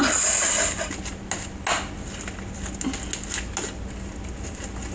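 Slime being squeezed and kneaded by hand, giving irregular small clicks and crackles, with a hiss in the first second and one sharp snap about two seconds in.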